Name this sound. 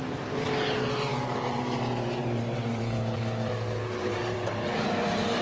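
airplane engine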